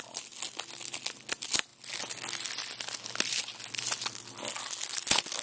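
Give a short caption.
Plastic shrink-wrap crinkling and crackling as it is pulled and picked off a DVD case.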